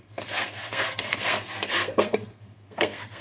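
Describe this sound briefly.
A peeled bottle gourd being rubbed over the coarse side of a stainless steel box grater.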